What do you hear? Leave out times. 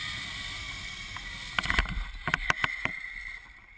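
Zipline trolley pulleys running along a steel cable.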